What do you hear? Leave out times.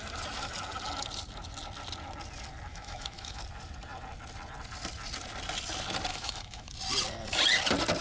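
Redcat Ascent RC rock crawler's electric motor and geared drivetrain whining steadily under heavy throttle as its tires scrabble up a rock face.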